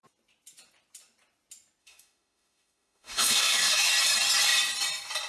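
Dishes clattering loudly in an open dishwasher rack, a dense rattle of crockery and glass that starts about three seconds in and lasts about two and a half seconds.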